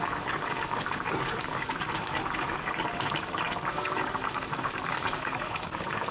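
Red chili broth of braised hairtail bubbling at a simmer in a frying pan: a steady crackle of many small popping bubbles.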